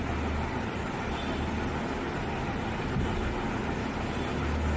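Steady background noise, a low hum with an even hiss, with one soft knock about two and a half seconds in.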